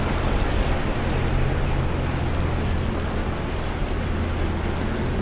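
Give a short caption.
Inboard engines of a powerboat running at speed through the inlet, a steady low drone, over the rush of its wake and surf with wind buffeting the microphone.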